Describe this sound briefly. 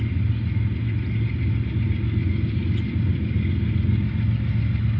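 Diesel locomotives approaching from a distance: a low engine rumble that slowly grows louder.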